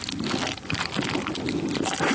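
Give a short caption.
Close-miked chewing and crunching of a Subway steak-and-cheese sandwich topped with Buldak spicy stir-fried noodles, a dense run of wet crackles and crunches.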